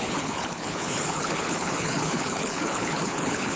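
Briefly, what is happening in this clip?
Shallow, clear stream flowing steadily over stones and small riffles.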